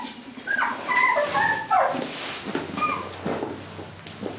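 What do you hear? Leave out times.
Smooth collie puppies whimpering and yipping.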